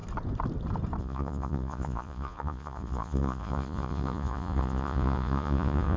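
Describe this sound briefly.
Hooves of a pair of harnessed carriage horses clip-clopping on a tarmac road in a steady run of strikes, over a continuous low rumble.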